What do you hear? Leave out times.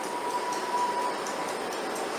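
TransPennine Express Class 185 diesel multiple unit running past at close range, its underfloor Cummins diesel engines droning steadily with a faint high whine.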